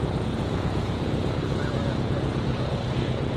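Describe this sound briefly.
Light propeller aircraft's piston engine running.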